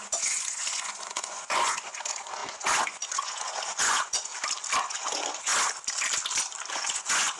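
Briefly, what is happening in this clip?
Slime being squeezed and kneaded by hands in a bowl: continuous wet squelching with many small crackling pops.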